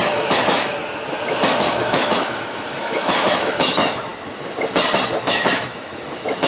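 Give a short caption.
JR East E233-series electric train rolling past close by, its steel wheels on the rail giving a shrill, high-pitched ringing with each bogie that passes.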